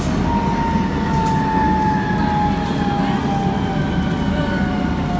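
Metro train running, heard from inside the carriage: a steady rumble, with the electric motors' whine gliding slowly down in pitch.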